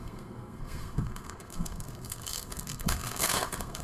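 Foil wrapper of a 2015 Panini Contenders football card pack crinkling in the hands and being torn open, with two loud rips near the end.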